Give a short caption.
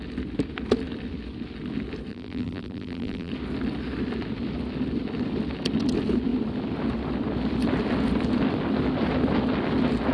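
Bicycle tyres rolling over a loose gravel track, a steady crunching with scattered sharp clicks and rattles from stones and the bike. It grows steadily louder as the bike picks up speed.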